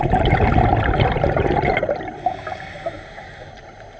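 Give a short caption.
A scuba diver breathing through an Aqua Lung regulator underwater.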